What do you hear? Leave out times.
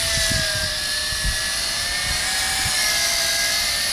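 WLtoys V262 quadcopter's motors and propellers whining steadily in flight over water.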